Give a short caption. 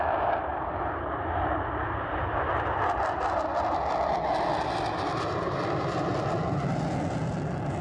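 F-15E Strike Eagle taking off in afterburner.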